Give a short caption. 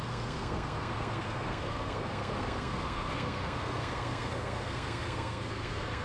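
KTM 250 Duke's single-cylinder engine running at road speed under heavy wind rush on the microphone.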